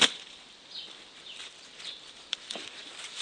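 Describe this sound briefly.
Birds chirping.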